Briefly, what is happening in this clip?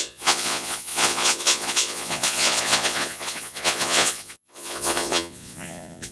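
Lumps of charcoal clattering and clinking against the metal charcoal bowl of a small tabletop camping barbecue grill as they are poured in from a bag and arranged by hand. Metal grill parts knock and clink as they are fitted in place. The clatters come one after another in quick, irregular runs.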